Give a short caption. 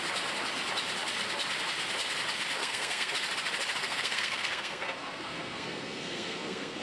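Steam locomotive passing at speed, working hard.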